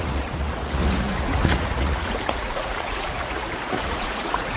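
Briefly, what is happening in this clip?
Steady rushing of river water.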